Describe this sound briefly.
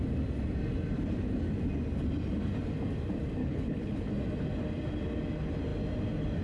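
Norfolk Southern double-stack intermodal freight train rolling past at speed: a steady, loud rumble and rattle of steel wheels on the rails and container well cars, with faint high-pitched wheel squeal over it.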